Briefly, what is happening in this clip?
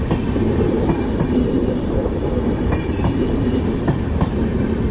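Indian Railways passenger coaches rolling past: a steady, loud rumble of wheels on the rails with frequent clicks of wheels passing over rail joints.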